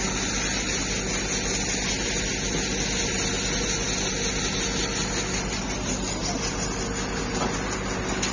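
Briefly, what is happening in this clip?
Construction machinery running steadily: the continuous mechanical drone of a concrete canal-lining paver and other site machinery, with a constant hiss over it.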